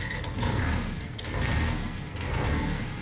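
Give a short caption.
Kubota B7200's three-cylinder diesel engine starting and running.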